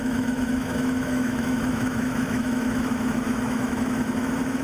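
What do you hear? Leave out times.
NL-650 quadcopter's motors and propellers droning steadily at one pitch, heard close up from the camera on the craft.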